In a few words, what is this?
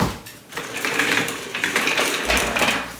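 office chair casters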